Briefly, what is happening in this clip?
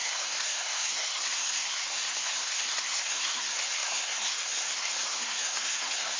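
Small natural waterfall splashing over rocks into a shallow pool: a steady, even rush of falling water.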